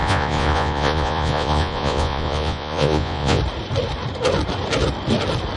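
Rocket barrage landing: a continuous rumble and crackle of overlapping explosions, with several sharper cracks of individual rocket impacts standing out.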